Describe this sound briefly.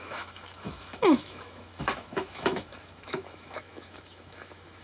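A person biting into and chewing a slice of cheese pizza: soft scattered mouth clicks and crackles.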